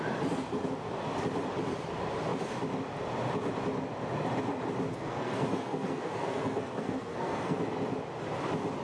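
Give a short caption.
Container freight train passing at speed close by: a steady loud rush of wagons with the clickety-clack of wheels over rail joints.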